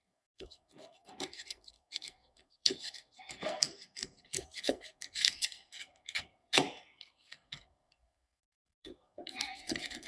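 Knife blade cutting and scraping away glass cloth laid up in epoxy where it overhangs the edge of a sailboat's skeg. Irregular short, scratchy strokes, with a brief pause about eight seconds in.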